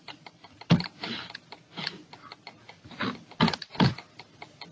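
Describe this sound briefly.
Computer keyboard typing and mouse clicks: irregular sharp taps, a handful of them louder than the rest.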